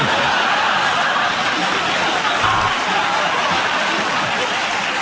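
Studio audience laughing and applauding together. It starts suddenly and holds steady, easing off slightly near the end.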